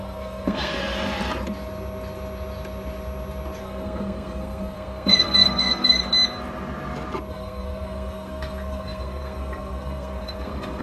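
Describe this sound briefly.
Agilent 1290 Infinity autosampler mechanism moving in several short whirring bursts over a steady electrical hum.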